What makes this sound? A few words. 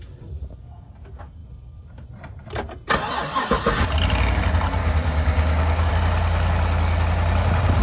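truck engine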